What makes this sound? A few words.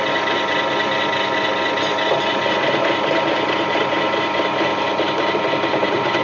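drill press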